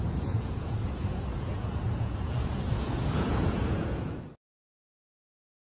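Steady outdoor rushing noise with a heavy low rumble, like surf or wind buffeting the microphone, which cuts off abruptly a little over halfway through, leaving dead silence.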